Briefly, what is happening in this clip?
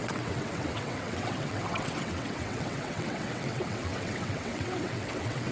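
Shallow stream running steadily over rocks. A few short splashes and knocks from hands working in the water among the stones.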